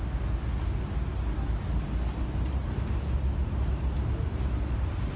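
Tour boat's engine running with a steady low rumble, mixed with wind buffeting the microphone.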